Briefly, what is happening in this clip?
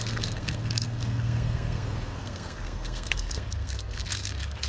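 Several cats crunching dry kibble and nosing it around in plastic trays: a dense run of small crisp clicks and crackles. A steady low rumble runs underneath.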